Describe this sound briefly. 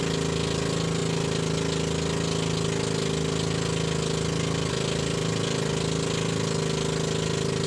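Outrigger fishing boat's engine running steadily while underway, one unchanging note with no rise or fall in speed.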